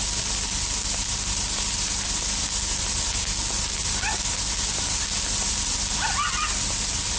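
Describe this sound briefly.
Steady hiss and hum of an old film soundtrack.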